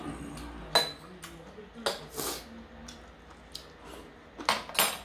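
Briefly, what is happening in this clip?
Stainless steel tableware clinking: a spoon or ladle knocking against metal bowls and a pot in a few sharp, ringing clinks.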